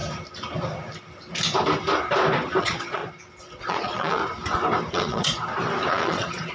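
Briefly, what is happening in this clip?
Close-up eating sounds: wet chewing, smacking and slurping as a large prawn is peeled and bitten into, with irregular short clicks and crackles from handling the shell.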